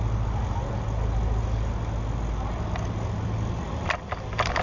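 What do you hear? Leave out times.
Riding a bicycle along a city street: a steady low rumble of wind and road under the noise of surrounding traffic.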